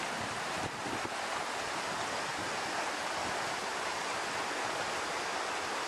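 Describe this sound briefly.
Mountain stream running over stones, a steady rush of water.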